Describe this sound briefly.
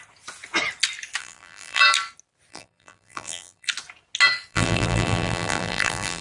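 Hand-eating from stainless-steel plates: fingers squelching and mixing rice with dal, with scattered soft clicks and a couple of short ringing clinks of the steel plate.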